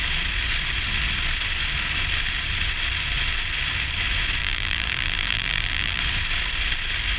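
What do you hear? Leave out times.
Nissan Skyline ER34 cruising at steady speed, heard through a camera mounted outside the car: steady wind rush and road noise.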